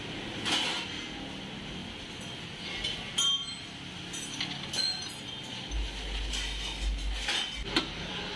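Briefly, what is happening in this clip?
Scattered metallic clinks and knocks of hand tools and parts being handled around the engine's exhaust manifold, at irregular intervals.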